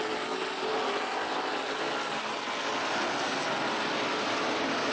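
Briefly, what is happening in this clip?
Several stock car engines racing around an oval track, loud and steady. The engine notes rise and fall again and again as the cars lap.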